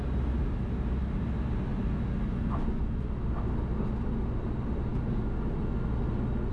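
Van's RV-12's Rotax 912 engine and propeller droning steadily, heard inside the cockpit on short final for a crosswind landing.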